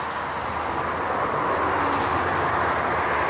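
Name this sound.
jet airliner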